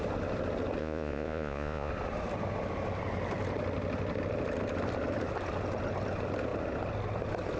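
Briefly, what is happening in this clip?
Honda Africa Twin CRF1000's 998 cc parallel-twin engine running steadily at low trail speed on a dirt track, its pitch drifting slowly, with a few brief clicks.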